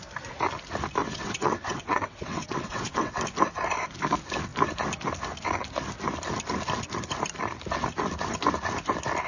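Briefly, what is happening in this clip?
Stone roller rubbed back and forth on a flat grinding stone (shil-nora), crushing soaked dried red chillies into a paste: a gritty scraping full of small clicks of stone on stone.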